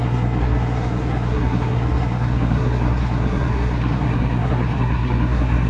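Motorboat engine running steadily as the boat cruises, a constant low drone with a hiss of rushing water and wind over it.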